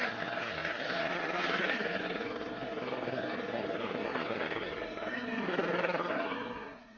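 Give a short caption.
De Havilland Canada DHC-4 Caribou's twin Pratt & Whitney R-2000 radial piston engines at full power on a touch-and-go, growing louder to a peak and dropping in pitch as the aircraft passes and climbs away.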